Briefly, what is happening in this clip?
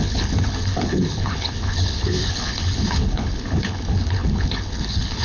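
Diced bacon, onion, green pepper, mushroom and chopped tomato sizzling softly in butter in a small hammered saucepan, cooking off the tomato's moisture. A wooden spoon stirs the mixture, with scattered clicks and scrapes against the pot.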